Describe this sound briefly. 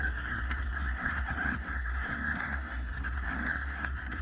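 Off-road race buggy's engine running hard and steady at speed, a constant drone with no let-up as the car races over a dirt course.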